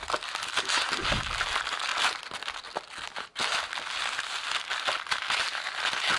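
Plastic wrapping crinkling and crackling as a sealed Topps Chrome baseball card box is unwrapped and opened by hand, with the packs inside rustling. There are many quick sharp crackles with no pauses.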